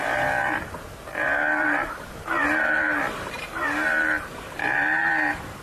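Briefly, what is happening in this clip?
Tamaraw (Mindoro dwarf buffalo) calling.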